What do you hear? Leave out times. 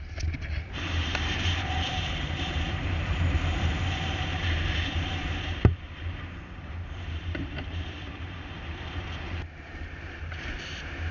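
Wind rushing and buffeting over a helmet-mounted camera's microphone during a parachute jump.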